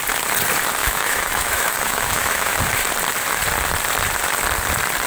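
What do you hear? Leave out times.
Muddy rainwater runoff flowing down an unpaved village street, a steady splashing hiss with many small ticks.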